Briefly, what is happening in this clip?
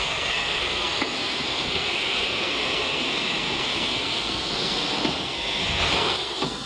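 Firefighting hose nozzle spraying foam.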